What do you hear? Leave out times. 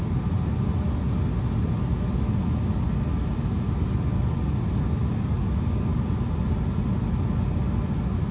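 Steady, even cabin rumble inside an Embraer E175 airliner on final approach with the landing gear down: airflow and its GE CF34 turbofan engines, heavy in the low range with a faint steady hum above.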